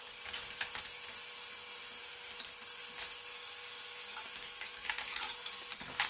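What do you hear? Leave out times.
K'nex ball machine running: a steady motor hum under irregular clicks and clacks as plastic balls roll and drop along the tracks.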